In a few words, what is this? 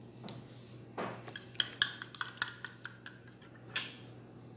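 utensil clinking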